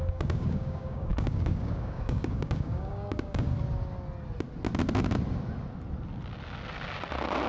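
Aerial fireworks shells bursting in rapid succession: many sharp bangs over a continuous low rumble, with a steady hiss taking over near the end.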